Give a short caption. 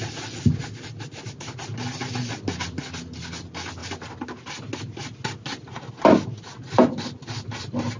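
Horsehair brush buffing a freshly conditioned leather boot to even out the cream and raise a shine: soft rubbing broken by irregular bursts of quick brush strokes, a few sharp strokes louder than the rest.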